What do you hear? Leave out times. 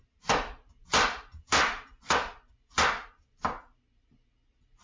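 A large kitchen knife slicing yellow crookneck squash, the blade knocking sharply on a wooden cutting board at each cut.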